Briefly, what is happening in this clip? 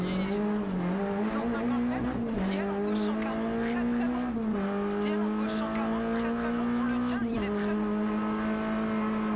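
Renault Clio N3 rally car's four-cylinder engine, heard from inside the cabin, running hard at high revs.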